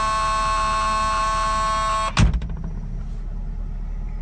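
Door-open warning buzzer of a 1986 Alfa Romeo Spider sounding a steady tone over the engine's idle. About halfway through it is cut off by one loud thud as the door is shut, and the twin-cam four-cylinder's low idle goes on underneath.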